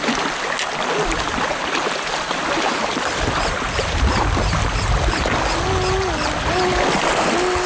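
Shallow water sloshing and trickling, with a single sharp click about half a second in and a faint tune of a few stepped notes near the end.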